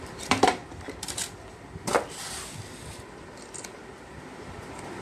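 A few short knocks and clatters of objects being handled on a cluttered workbench, the loudest about half a second and two seconds in, over steady background noise.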